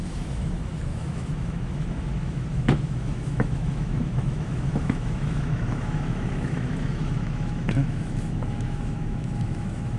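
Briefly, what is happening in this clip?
Steady low outdoor rumble, with a few sharp clicks and knocks scattered through it.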